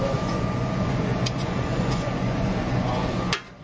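Steady mechanical drone of a commercial kitchen's ventilation and gas range, with a faint steady high whine over it. The drone cuts off suddenly near the end.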